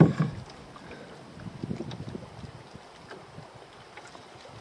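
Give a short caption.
Canoe on a lake.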